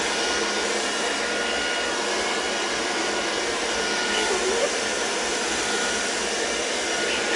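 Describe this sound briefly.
Electric hair dryer blowing a steady stream of air on a wet cockatoo's feathers.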